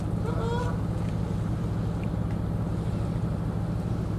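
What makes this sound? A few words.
waterbird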